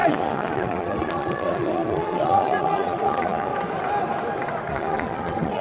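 Footballers shouting and calling to each other on the pitch, several voices overlapping, heard clearly with no crowd noise in an empty stadium, with a sharp knock of the ball being struck once or twice.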